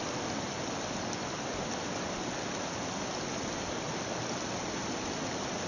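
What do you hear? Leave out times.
Fast river rushing over boulders through rapids: a steady, even rush of water.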